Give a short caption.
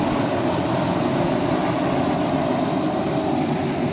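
Dirt-track race car engines running loud and steady on the track, winged sprint cars among them.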